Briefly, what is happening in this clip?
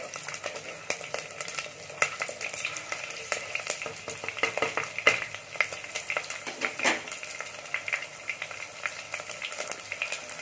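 Curry leaves, sliced green chillies and whole spices sizzling and crackling steadily in hot oil in a clay pot, stirred with a wooden spatula.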